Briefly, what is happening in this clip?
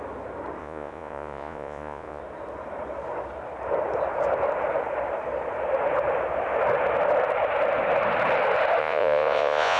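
Jet noise from a Blackburn Buccaneer's two Rolls-Royce Spey turbofans in flight.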